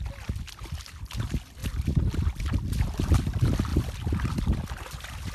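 Wind buffeting the microphone in an uneven low rumble, with light splashing and sloshing of shallow water stirred by wading feet.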